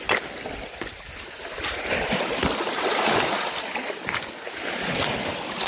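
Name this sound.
sea waves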